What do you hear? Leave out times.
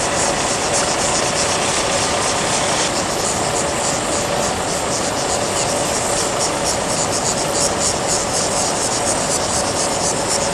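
Insects chirring in a fast, even, high-pitched pulsing trill.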